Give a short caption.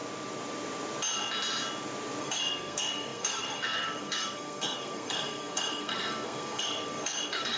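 Hand hammer striking a red-hot steel bar on the edge of an anvil, each blow ringing, as the bar's end is scarfed for a forge weld.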